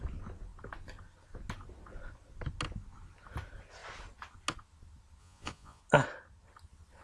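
Handling noise from a camera being moved about: scattered clicks, knocks and low rubbing, with one louder short sound about six seconds in.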